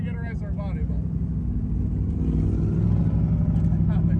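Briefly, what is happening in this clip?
GM Gen V L83 V8 in a 1972 Mazda RX-2, heard from inside the cabin.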